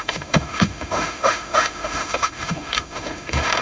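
A hinged stamp-positioning tool being handled while stamping onto card stock: a sharp click at the start, two more clicks under a second in, then scattered soft taps.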